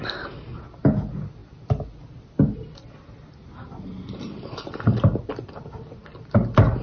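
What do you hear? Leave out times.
Close-up eating sounds: a fork clinking and scraping against a small stainless-steel bowl, with chewing and slurping of sauced penne pasta, coming in irregular short bursts.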